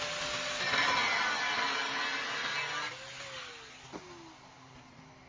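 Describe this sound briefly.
Angle grinder's abrasive disc cutting through a threaded steel rod.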